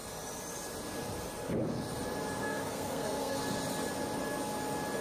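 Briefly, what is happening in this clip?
Steady jet turbine noise from a large military cargo jet parked on the flight line, a loud rush with a high whine held on a steady pitch, while its rear cargo ramp is raised.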